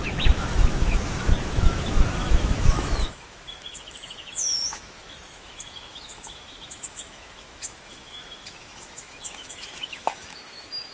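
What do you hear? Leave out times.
Loud, pulsing low rumble of wind buffeting the microphone.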